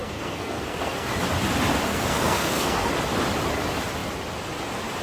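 Sea waves breaking and washing up a beach: the surf swells about a second in and eases off toward the end.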